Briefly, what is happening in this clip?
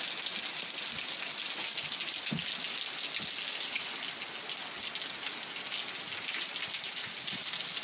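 Heavy rain falling on wet brick paving, puddles and garden plants: a steady, dense hiss of countless drops.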